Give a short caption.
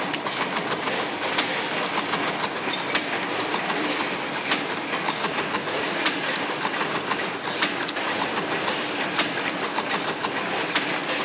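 Damol FMU 1.7 CNC wire-forming machine running, feeding and bending 1.40 mm wire.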